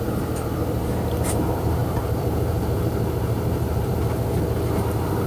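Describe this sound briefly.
Steady low drone of an idling engine.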